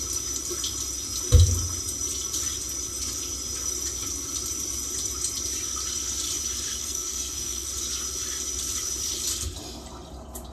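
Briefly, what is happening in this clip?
Tap running into a sink while hands are washed under it.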